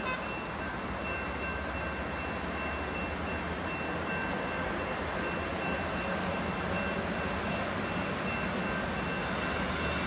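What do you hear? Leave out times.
Steady roar of road traffic.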